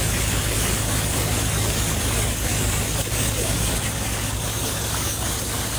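Motorboat engine running steadily with a low hum, under the rush and splash of water churned up in the boat's wake.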